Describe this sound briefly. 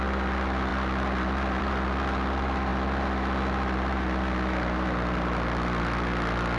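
Massey Ferguson 185 tractor's four-cylinder diesel engine running loudly and steadily while the tractor tows a loaded manure trailer along a lane.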